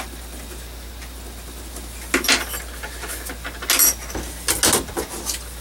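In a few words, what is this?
tools handling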